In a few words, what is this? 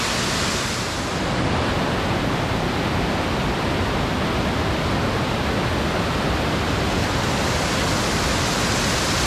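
waterfall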